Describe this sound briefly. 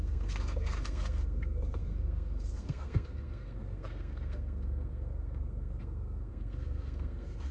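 Steady low rumble of a car's idling engine heard inside the cabin, with brief rustles of paper food packaging and chewing now and then.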